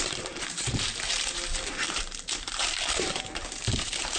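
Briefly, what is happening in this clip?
Foil trading-card pack wrappers being torn open and crinkled by hand: an irregular crackling with sharp snaps throughout.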